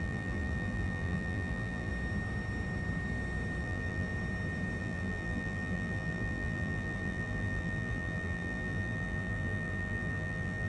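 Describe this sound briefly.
Airbus H145 helicopter in climbing flight, heard from on board: a steady loud rumble of rotor and engines with a constant high-pitched turbine whine over it.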